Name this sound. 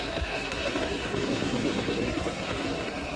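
motorized bicycle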